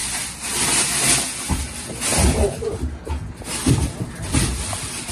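A child chewing and slurping juicy watermelon chunks off a fork, with soft wet mouth noises that come and go.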